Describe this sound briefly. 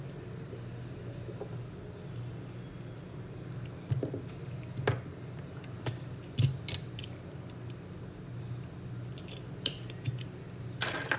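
Small metal tools clicking and tapping against hard surfaces at irregular intervals, a couple of them loud, over a steady low hum.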